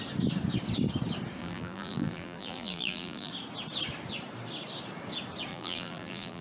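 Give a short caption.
A flock of sparrows chirping continuously in the trees, many short, quick chirps overlapping.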